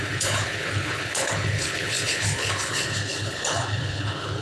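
Spatula stirring onions, ginger and garlic frying in mustard oil in a metal kadai, with a steady sizzle and a few sharp clinks of the spatula against the pan. The turmeric has just gone into the frying onion base.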